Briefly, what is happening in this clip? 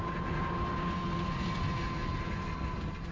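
Ride in an electric rickshaw (tuktuki) on a village road: the steady whine of its motor over the low rumble of the ride.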